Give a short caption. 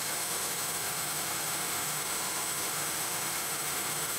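Gas engine of a Wood-Mizer LT15 Go portable bandsaw mill running steadily.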